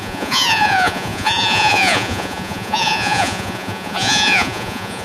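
Kitten mewing: four short, high-pitched mews, each dropping in pitch at the end.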